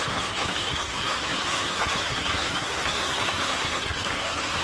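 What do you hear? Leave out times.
Steady rush of wind and rolling wheels on the rails from an open window of a moving passenger train, with wind buffeting the microphone.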